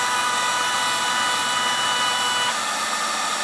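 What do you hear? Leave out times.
Heat gun blowing with a steady hiss.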